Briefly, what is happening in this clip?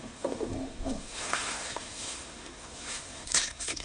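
Scattered light clicks and rustles of hands handling a car indicator bulb and its plastic bulb holder.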